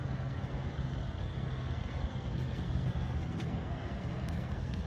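Steady low hum of an idling diesel truck engine, mixed with outdoor background noise.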